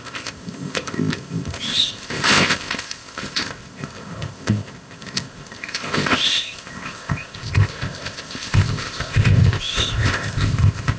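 Small clicks, taps and rustles of wire leads and connectors being handled and pushed onto a furnace control board's terminals, with the sharpest click about nine and a half seconds in.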